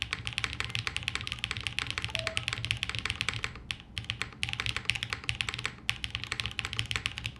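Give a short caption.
Fast typing on a Martingale custom mechanical keyboard, built plateless with Gateron Summertime linear switches and GMK Foundation keycaps.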